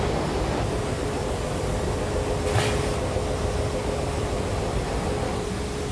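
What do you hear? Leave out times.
Steady industrial hall ambience of machinery hum and noise.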